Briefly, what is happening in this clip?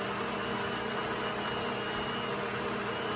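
Countertop blender motor running steadily, blending a watermelon drink.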